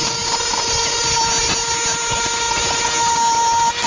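Bench grinder running with a non-woven abrasive pad wheel, an aluminium Pro Circuit Shorty silencer pressed against it: a steady motor whine over the hiss of the pad rubbing the metal, dipping briefly near the end.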